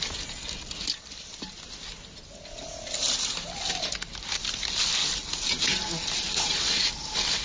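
Rustling and crinkling of a wet blue plastic net and water weeds being sorted by hand, with scattered clicks; the crackling gets louder about three seconds in.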